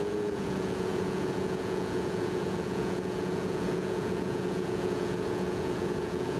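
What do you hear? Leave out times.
Light propeller airplane's engine droning steadily inside the cabin, its pitch stepping down as power is reduced on the landing approach.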